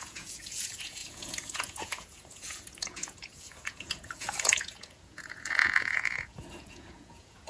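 Canned coconut milk being poured onto chicken and spices in a pressure-cooker pot, very faint, with soft scattered clicks and splats. A short, brighter noise of about a second comes roughly five and a half seconds in.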